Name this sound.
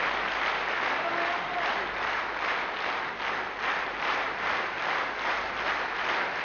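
audience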